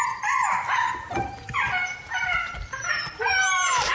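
Newfoundland puppy giving several groups of high, wavering yips and squeals: its attempt at a bark, which sounds like a chimp or monkey.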